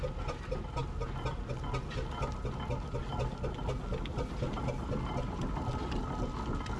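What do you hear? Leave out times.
Steam traction engines running, with steam hissing and the clatter of their motion.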